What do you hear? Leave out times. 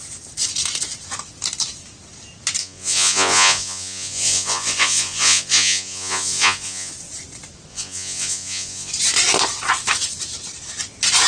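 Paper pages of loose journal signatures being turned and flipped by hand.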